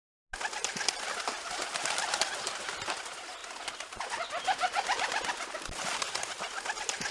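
Many birds chirping in a dense, busy chorus, with short clicks scattered through it; an added sound clip that starts and cuts off abruptly.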